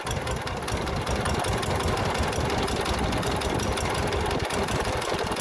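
A boat's small single-cylinder diesel engine idling, a steady, rapid, even knocking.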